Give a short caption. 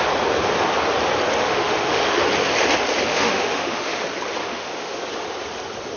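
Recording of ocean surf played over loudspeakers, with the spatial channels of the Ambisonic recording removed so that only the non-directional part of the sound is left.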